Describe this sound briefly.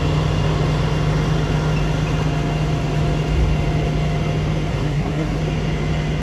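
Fire engine running steadily: a constant low drone with a faint high whine over it.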